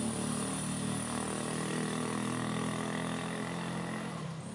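A motor vehicle's engine running steadily, slowly fading near the end, with a steady high-pitched whine throughout.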